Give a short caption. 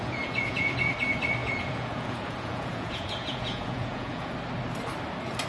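Pet budgerigars giving a few short chirps and one longer held chirp.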